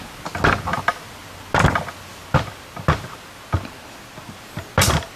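Handling knocks and clicks from an air rifle and its removed barrel shroud: about seven short, sharp taps spread over a few seconds, the loudest about two seconds in and near the end.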